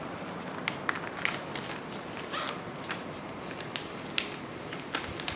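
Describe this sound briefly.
A sheet of stiff paper being folded and creased by hand: irregular crackles, rustles and light taps as the fingers press down the folds.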